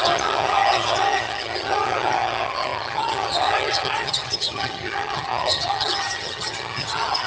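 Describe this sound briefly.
Basketball game in play on a hardwood court: the ball being dribbled, with many short sneaker squeaks on the floor and arena chatter behind.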